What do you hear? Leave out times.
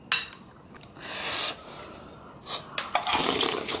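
A metal spoon clinks and scrapes against a ceramic soup bowl.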